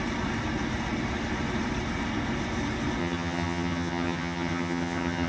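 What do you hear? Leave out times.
Heavy truck engine idling steadily, a constant low drone with no revving.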